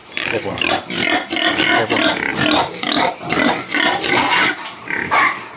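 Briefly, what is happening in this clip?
Domestic pigs grunting with many short calls.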